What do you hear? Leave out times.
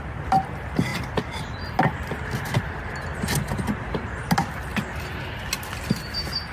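Irregular knocks and clunks of wood and garden tools being handled at a wooden slatted compost bay.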